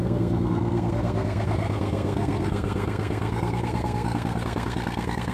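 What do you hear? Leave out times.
BMW N55 turbocharged inline-six, just started, idling roughly with an uneven, pulsing beat that sounds like a Harley. This is the sign of the failed high-pressure fuel pump that the owner's fault-code reading points to.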